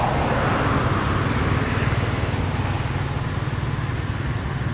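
A steady low engine hum, as of a motor vehicle running, with a rushing hiss that swells and fades in the first two seconds.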